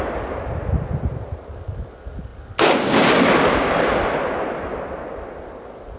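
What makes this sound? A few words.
rifle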